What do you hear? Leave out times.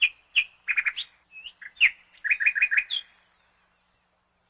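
Small bird chirping: single sharp chirps.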